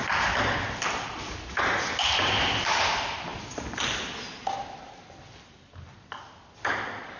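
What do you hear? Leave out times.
Table tennis rally: a celluloid/plastic ping-pong ball clicking off the table and the rubber-faced bats in a rapid, irregular run of sharp clicks, each ringing briefly in the echo of a large sports hall.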